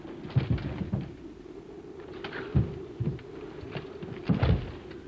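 Scuffling, knocks and thumps of a staged sword fight between two men in costume armour, with a few sharper clanks; the loudest comes about three-quarters of the way through. A steady low hum runs underneath.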